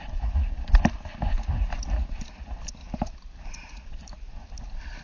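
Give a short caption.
Irregular footsteps knocking on a concrete seawall.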